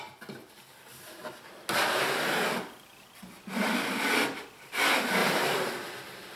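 Close-fitting wooden sliding lid rubbing along the grooves of a wooden box as it is pushed open and slid back shut, three scraping strokes, the last one longest and fading out.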